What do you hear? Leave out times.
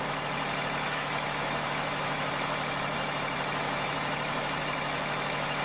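Yanmar diesel engine of a Wood-Mizer LT35 hydraulic band sawmill running steadily under load while the band blade saws a board from a log.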